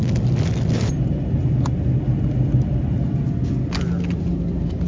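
Supermarket background noise: a steady low rumble from the store, with plastic packaging crinkling in the first second and a few more light rustles and clicks later on.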